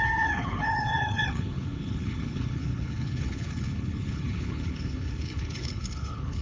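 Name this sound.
rooster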